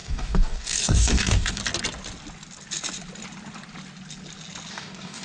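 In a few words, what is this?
fish landing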